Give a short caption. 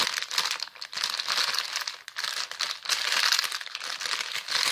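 Plastic packaging bag crinkling as it is handled and squeezed in the hands around the squishy toy inside, with a rustle that rises and falls.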